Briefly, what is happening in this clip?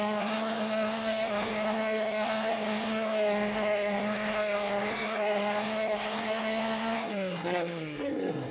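A Volkswagen Beetle's engine held at high, steady revs during a burnout, rear tyres spinning.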